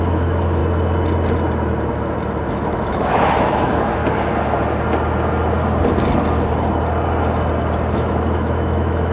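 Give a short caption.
Road noise inside a moving hatchback or SUV: a steady low drone from engine and tyres, with several brief knocks and rattles from the body as it goes over bumpy road.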